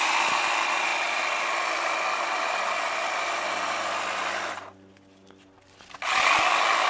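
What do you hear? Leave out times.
A chainsaw run in four bursts.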